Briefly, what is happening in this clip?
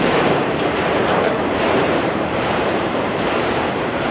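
Freight train of autorack cars rolling past close by: a steady rumble and rattle of steel wheels on the rails and the cars' bodies.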